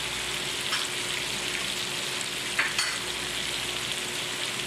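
Chicken pieces frying in hot oil in a wok, a steady sizzle, with spices just sprinkled over the browned chicken. A few short clicks come about half a second in and again around two and a half seconds in.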